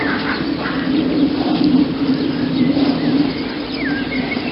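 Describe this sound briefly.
Small birds chirping now and then over a steady low hum, with a few sharp knocks.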